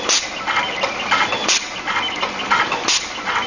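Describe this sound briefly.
Automatic wire stripping, cutting and twisting machine cycling.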